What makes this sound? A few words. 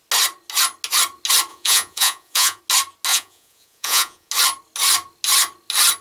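hand file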